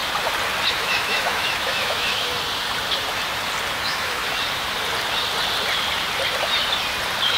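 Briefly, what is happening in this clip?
Small waves lapping and splashing steadily at a sandy lake shore among reeds, with birds chirping briefly in the background a few times.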